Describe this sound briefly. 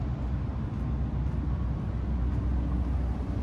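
City street traffic: a steady low rumble of motor vehicles on the road.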